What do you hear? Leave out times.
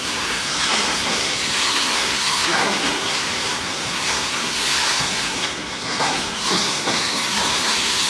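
Freight cars of a local train rolling past, their steel wheels clicking over rail joints, with brief high wheel squeals now and then.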